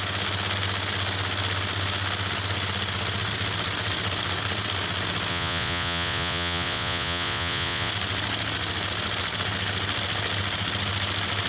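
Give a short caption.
3D-printed compressed-air engine running steadily on about 70 psi air: a low steady hum under a loud hiss of air that reaches high up.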